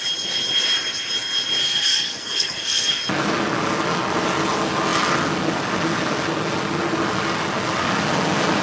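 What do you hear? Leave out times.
Jet turbine engines running on an aircraft carrier's flight deck: loud and steady, with high steady whining tones over the rush. The sound changes abruptly several times, dropping and returning at each edit between shots.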